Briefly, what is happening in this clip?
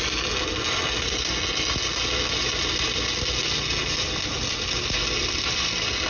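Stick-welding arc from a 1/8-inch 7018 electrode running a vertical uphill bead.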